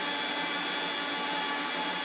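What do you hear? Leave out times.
Household stand mixer running at top speed, kneading a very wet 100%-hydration pizza dough to develop the gluten: a steady motor whine with many overtones.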